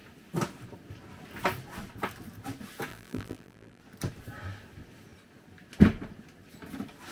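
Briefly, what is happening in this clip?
Irregular knocks, bumps and fabric rustling from household handling in a small RV interior, as cushions and bedding are moved about.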